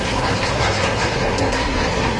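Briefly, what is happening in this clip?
Range hood fan running steadily.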